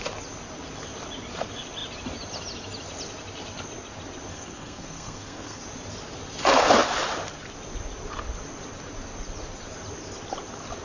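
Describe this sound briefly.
Steady insect drone with short bird chirps.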